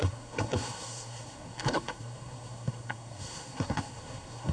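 Several short clicks of the overhead console's LED light buttons being pressed, over the steady low hum of the running car's cabin.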